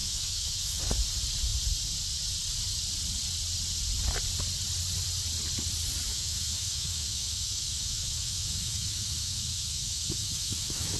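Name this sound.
insects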